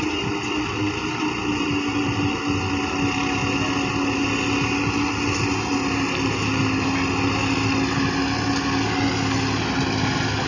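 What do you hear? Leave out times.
Sonalika 750 RX tractor's diesel engine running steadily under load as it drives a maize forage harvester.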